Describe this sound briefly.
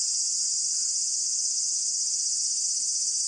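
Loud, steady, high-pitched insect chorus that goes on without a break.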